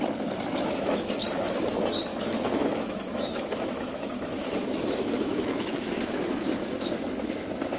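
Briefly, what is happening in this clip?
Hard plastic wheels of children's ride-on toy cars rolling over concrete paving stones: a steady rattling rumble.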